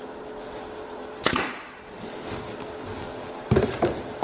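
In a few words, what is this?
staple gun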